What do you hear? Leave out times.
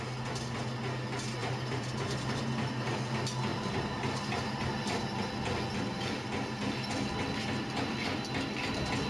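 Spring lock washer wire-coiling machine running, rolling flattened steel wire into a coil: a steady motor hum with continuous rattling and clicking of the wire and rollers.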